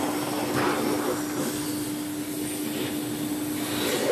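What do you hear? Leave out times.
Electrolux 87 vacuum cleaner running steadily, its motor humming under a rush of suction air, as a long bent crevice tool sucks dust out of a thick cloth vacuum bag. Occasional knocks and rustles come from the tool and the fabric being shifted about.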